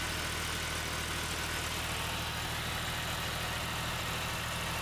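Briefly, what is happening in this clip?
John Deere tractor's diesel engine running at a steady speed while pulling a rotary hay tedder across the field, heard from the open cab.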